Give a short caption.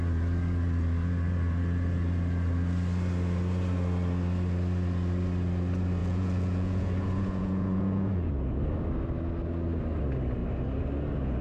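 Polaris RZR S 800's twin-cylinder engine running at steady revs, with a hiss of splashing water while the car fords a river.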